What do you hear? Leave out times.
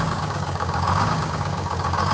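Detroit Diesel 6-71 two-stroke inline-six diesel idling.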